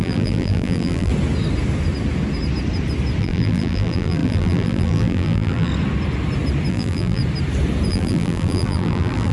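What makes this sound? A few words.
seabirds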